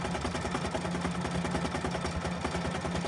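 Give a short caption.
Bernina E16 sixteen-needle industrial embroidery machine stitching out a design: a fast, steady run of needle strokes over the machine's running hum.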